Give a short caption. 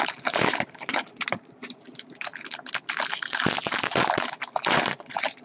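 Foil wrappers of Bowman Chrome Jumbo baseball card packs being torn open and crinkled by hand, in repeated bursts of crinkling with short pauses between.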